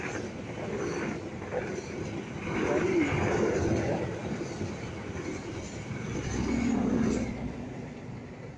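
Passenger train's coaches passing close at speed, a dense rumble of wheels on the rails that fades away as the last coach goes by, about seven and a half seconds in.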